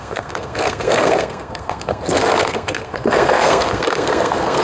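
Plastic sled scraping and hissing over icy asphalt and dry leaves, swelling in several surges as it comes closer, with scattered crackles and clicks.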